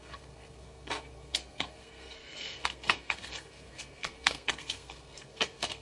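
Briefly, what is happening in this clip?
A deck of tarot cards being shuffled by hand: a string of short, sharp card snaps and taps at an irregular pace.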